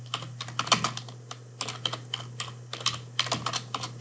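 Computer keyboard typing: irregular runs of key clicks as a short name is typed, over a steady low hum.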